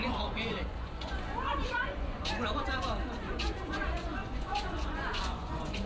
五雲宮活動中心, 白沙屯 Tongxiao Township - In the parking lot
Matsu Pilgrimage Procession, Crowded crowd, Fireworks and firecrackers sound